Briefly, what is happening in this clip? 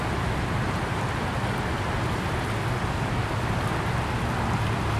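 River Vere's water rushing and rippling past the bank in a steady hiss, with an uneven low rumble underneath.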